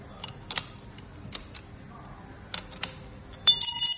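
Light metallic clicks of a 15 mm open-end wrench on a bicycle pedal spindle and crank arm as the pedal is tightened, several ticks in quick pairs. About three and a half seconds in comes a much louder metal clang that keeps ringing.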